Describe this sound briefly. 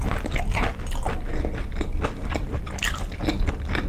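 Close-miked chewing of fried masala Maggi noodles, with many sharp crunchy bites and wet mouth clicks.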